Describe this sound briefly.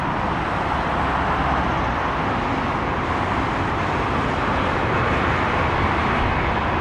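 Boeing 767-300BCF freighter's jet engines during touchdown and landing rollout.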